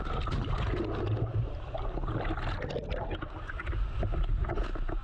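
Water sloshing and splashing right at the microphone as it is held at the surface of a spring pool among swimmers, with a heavy low rumble and many small splashy knocks.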